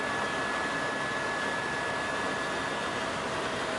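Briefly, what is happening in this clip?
Helicopter cabin noise in steady flight: a constant rushing drone, with a few steady whining tones that fade in and out.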